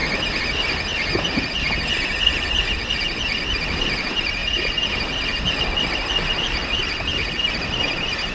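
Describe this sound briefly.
Fishing reel and line whining while a long cast is reeled in: a high, wavering squeal that holds steady.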